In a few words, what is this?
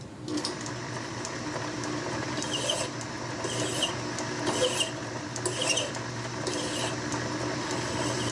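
file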